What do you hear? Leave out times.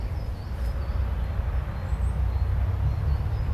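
Small birds chirping, short high-pitched calls repeated over and over, above a steady low rumble.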